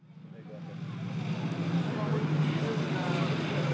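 Outdoor background noise fading in from silence: a steady low rumble, with faint voices from about two seconds in.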